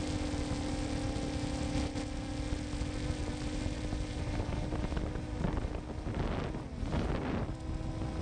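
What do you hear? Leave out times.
3DR Solo quadcopter's electric motors and propellers humming steadily as heard close up from the drone itself, with a little wind rush.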